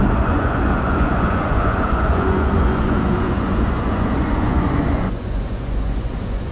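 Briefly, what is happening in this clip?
Tram pulling along the platform: a steady rumble of wheels on rails with a faint motor whine that sinks in pitch as it slows.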